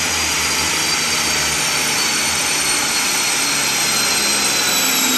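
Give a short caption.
Porsche 911 on a chassis dyno just after a full-throttle pull: a steady rushing noise with the engine running low underneath, and a faint high whine that falls slowly in pitch as the rollers and drivetrain coast down.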